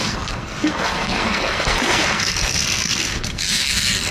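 Fly reel (Ross Animas) clicking in quick buzzing bursts, strongest about two seconds in and near the end, as line is reeled in and given on a hooked fish being played.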